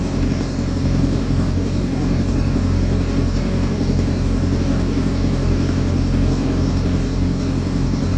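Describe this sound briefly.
A slowboat's engine running steadily while the boat is under way on the river, loud and unchanging.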